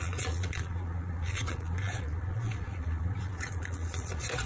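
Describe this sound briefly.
Tarot cards being handled and dealt onto a cloth-covered table.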